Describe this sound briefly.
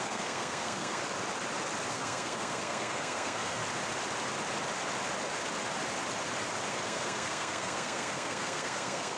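Mountain stream rushing and splashing over boulders in a steady, even rush of white water.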